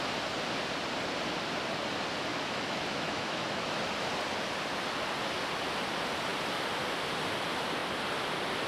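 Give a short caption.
River in violent flood rushing through a rocky gorge: a loud, steady roar of churning white water.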